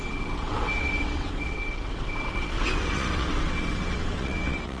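A tilt-tray tow truck's warning beeper sounding a steady string of short high beeps, about one every three-quarters of a second, while the tray is tilted to unload a car. Under the beeps the truck's engine runs with a low rumble that grows stronger about three seconds in.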